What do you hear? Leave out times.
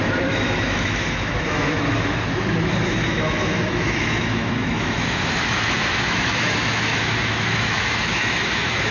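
Long-handled roller spreading wet epoxy floor coating, a steady wash of noise.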